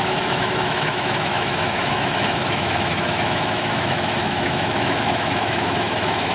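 Kubota DC-93 Extra combine harvester running steadily under load as it cuts and threshes rice: a constant engine drone with a steady hum.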